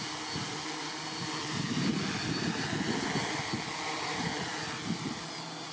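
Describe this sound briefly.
Quadcopter's electric motors and propellers whirring as it lifts off and holds a low hover, their pitch sliding up and down as the motors correct. Gusts of wind buffet the microphone.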